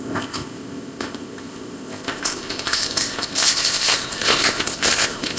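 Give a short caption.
Crinkly plastic trading-card pack wrapper being handled and torn open.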